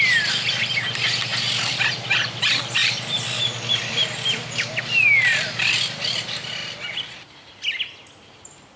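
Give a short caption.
Grebes calling, the juvenile begging as it chases the adult for a fish: rapid high chirps and clicks with a couple of falling whistles, over a low steady hum.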